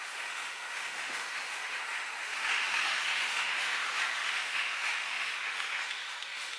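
Audience applauding, building to its loudest about two and a half seconds in and dying away near the end.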